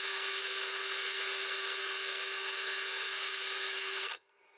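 Electric drill running at a steady speed, its bit working against an HTS-2000 aluminum brazing repair on a pop can that is really tough to get through. It stops suddenly about four seconds in.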